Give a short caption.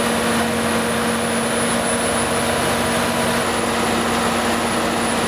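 300 kW Generac standby diesel generator set running steadily.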